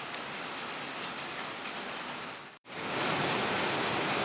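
Steady rain falling, heard through an open door. Near the middle it cuts out for an instant and comes back a little louder.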